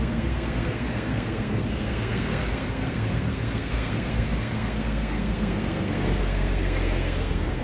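City street traffic: cars passing in a steady low rumble, growing louder for a couple of seconds about five and a half seconds in.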